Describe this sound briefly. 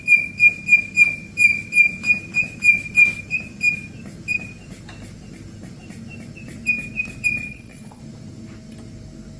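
Rubber squeeze bulb of an aneroid blood-pressure cuff squeaking as it is pumped to inflate the arm cuff.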